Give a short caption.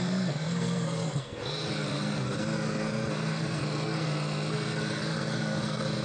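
Small gasoline engine of a yard power tool running steadily.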